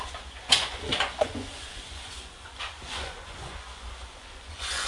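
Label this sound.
water tap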